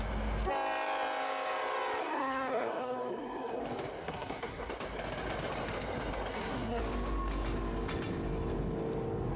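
NJ Transit push-pull commuter train passing close by. The train horn sounds about half a second in for some three seconds, its pitch dropping slightly as the front goes past. The wheels then rumble and clatter over the rails, and the diesel locomotive at the rear goes by near the end with a steady engine drone.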